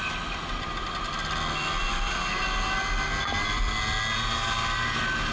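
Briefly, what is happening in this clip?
Vespa scooter engines running in a group ride, the pitch climbing repeatedly as the riders accelerate and dropping back between gears.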